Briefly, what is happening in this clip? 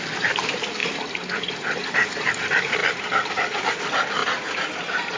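Dogs at play, with a bulldog panting heavily.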